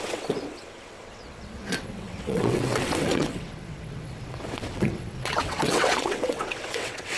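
A small fish being unhooked by hand at the waterside: scattered sharp clicks and rustles of line and tackle handling, loudest just before the middle and again a little past it.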